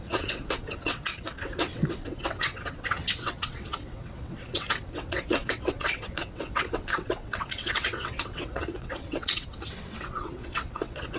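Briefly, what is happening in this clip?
Close-up chewing of skewered meat rolls wrapped around green onion: a dense, irregular run of wet mouth clicks and smacks, with louder bites now and then.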